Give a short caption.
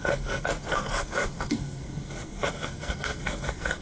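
Small metal tool scraping and crumbling pressed eyeshadow out of the pans of a plastic palette: a run of quick, uneven scratches and clicks.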